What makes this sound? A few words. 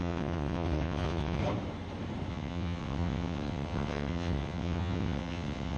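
wheel loader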